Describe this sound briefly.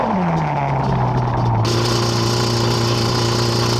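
Yamaha Banshee ATV's two-stroke twin engine revving up and down again and again as the quad is ridden along a trail.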